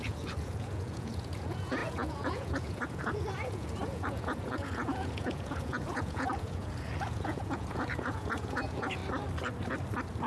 This is the sound of the ducks on Amners Farm. You can hear a nearby road, the fence pinging with the ducks pecking underneath it to get at food with their bills, and the sounds of parents and children meeting and feeding the ducks. The much raspier sounds are produced by drakes, who have a hoarse, raspy little man-duck quack, whereas the noisier more authoritative voices belong to the females. I spotted all sorts of breeds including my favourite: Khaki Campbells!